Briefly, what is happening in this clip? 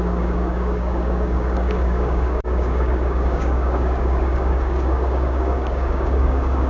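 A car driving.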